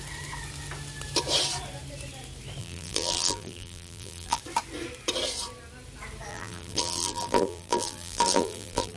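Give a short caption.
Metal spatula scraping and knocking against an iron karahi in irregular strokes as a shredded vegetable fry is stirred and scooped out into a bowl.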